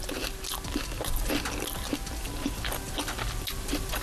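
Close-miked chewing of crispy fried chicken taquitos: a run of irregular crunches and clicks.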